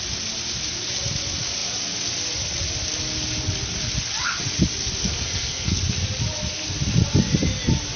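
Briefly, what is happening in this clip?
Steady hiss of water jets spraying and splashing, with low rumbling gusts of wind on the microphone.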